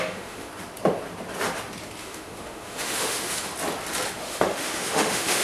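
Handling noise as a cable is coiled into a foam-lined cardboard box: a few short knocks and a stretch of rustling and scuffing of cardboard, foam and plastic.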